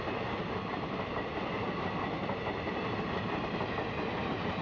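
Passenger train coaches rushing past close by at speed: the steady loud rumble and rattle of steel wheels running over the track.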